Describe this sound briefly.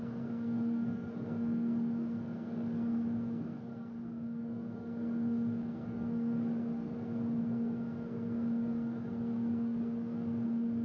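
Aircraft engine and rushing-air noise heard from inside the camera aircraft in flight. It starts as an even rushing noise.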